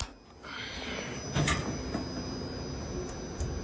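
Weatherproof isolator switch on an air-conditioning outdoor unit turned back on with a sharp click, reapplying power to the unit; a second click follows about a second and a half later, over steady outdoor background noise.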